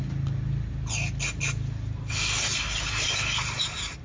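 Aerosol carburettor cleaner spraying from its can into a motorcycle fuel-injection throttle body: a few short hisses about a second in, then a longer steady hiss from about halfway.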